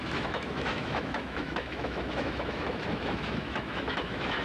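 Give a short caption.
Reading & Northern passenger train passing close by.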